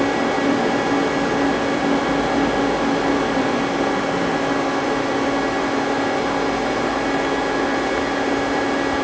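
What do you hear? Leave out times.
Steady hum of a powered-up Mazak CNC lathe standing idle, a constant drone with a steady mid-pitched tone that does not change.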